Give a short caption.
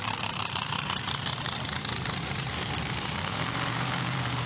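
Pickup pull truck's engine running at low revs.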